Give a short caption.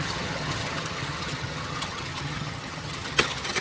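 Outdoor background noise with a steady low hum and a few sharp clicks scattered through.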